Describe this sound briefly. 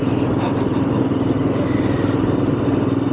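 Royal Enfield Himalayan's single-cylinder engine running at a steady, even speed while riding along a rough chalk track, over a constant rush of wind and tyre noise.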